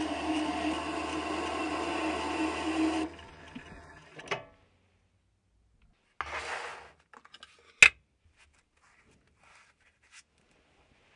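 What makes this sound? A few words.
lathe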